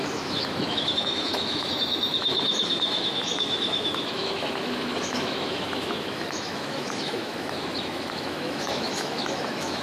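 A songbird sings one rapid, high trill starting about half a second in and lasting some three and a half seconds. Faint footsteps tick and steady background noise run under it.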